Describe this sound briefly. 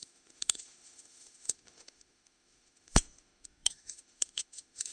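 A tool scraping and picking packed lint out of a phone's charging port: irregular clicks and scratches.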